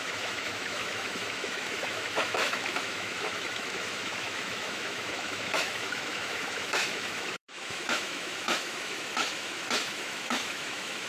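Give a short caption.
Machete blade chopping into bamboo.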